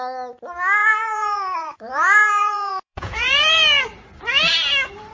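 Domestic cats meowing: a grey Scottish Fold gives long, drawn-out meows, one trailing off and two more following. After a cut, a white cat gives two shorter, arching meows over a background hiss.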